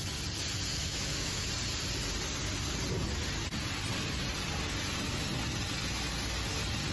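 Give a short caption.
High-pressure spray wand of a self-service car wash jetting water onto a car's body, a steady hiss of spray.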